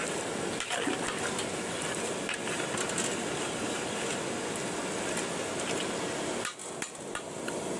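Long metal ladle knocking and clanking against the rim of a large aluminium cooking pot while stirring a big batch of mutton curry, about nine sharp knocks spread unevenly and bunched near the end, over a steady rushing background.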